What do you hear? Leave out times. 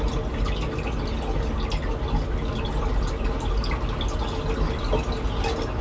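Water circulating in a reef aquarium, trickling and dripping in many small ticks over a steady low hum.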